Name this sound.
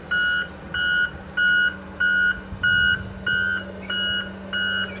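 wheel loader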